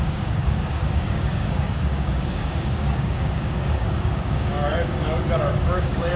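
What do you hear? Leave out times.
Steady low roar of a glassblowing studio's gas furnaces and fans, with faint voices now and then.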